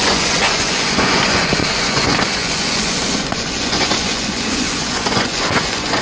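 Crazy Chicken novelty firework burning: a steady hiss from its smoke and spark fountain, broken by scattered small crackles and ticks, while it pushes out its egg.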